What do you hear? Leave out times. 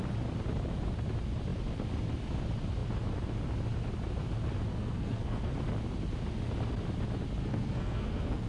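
Steady wind buffeting the microphone and water rushing along the hull of a 1998 Sea Ray 330 Sundancer cruising under way, over a low steady drone.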